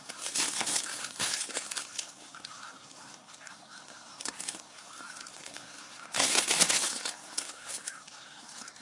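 Plastic vacuum-bagging film crinkling and rustling as it is handled and pressed onto sealant tape along a mould edge, with louder bursts about half a second in and again around six and a half seconds in.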